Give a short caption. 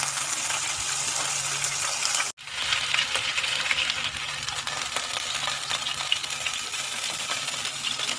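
Hot oil sizzling and crackling in a frying pan as a whole fish fries with slices of ginger.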